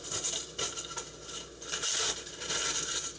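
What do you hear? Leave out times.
Sliced sausage and onion sizzling in oil in a frying pan.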